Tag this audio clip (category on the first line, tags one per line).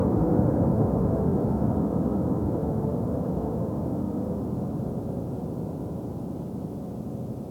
Sound effects > Other mechanisms, engines, machines
scare
startle
stinger